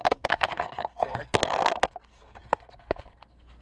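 Handling noise from a suction-cup camera mount that has lost its grip on an uneven countertop and is being grabbed and pressed back on: a quick run of sharp knocks and clicks with a brief scrape in the first two seconds, then a couple of isolated clicks.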